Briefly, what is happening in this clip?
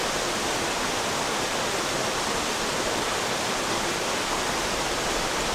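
Mountain stream water rushing over rocks, a steady even rush.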